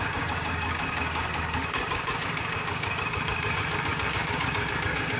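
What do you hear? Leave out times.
Single-cylinder horizontal diesel engine running steadily, with an even train of firing pulses.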